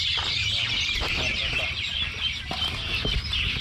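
A dense chorus of many birds chirping at once, with a few sharp knocks from handling gear close by.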